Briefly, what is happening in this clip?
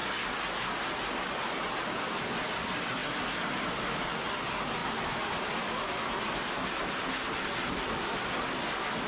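Groomer's high-velocity pet dryer blowing a steady rush of air through its hose and nozzle onto a wet dog's coat.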